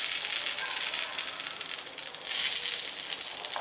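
Hot oil tempering of mustard seeds and urad dal sizzling and crackling as it meets the wet chutney: a dense hiss full of fine crackles, swelling at the start and again about two and a half seconds in.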